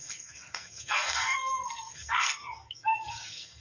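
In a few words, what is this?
animal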